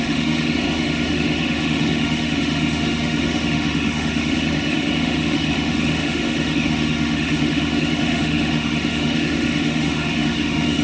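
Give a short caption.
Steady, unchanging mechanical drone, like distant engine noise, with faint, brief high chirps scattered through it.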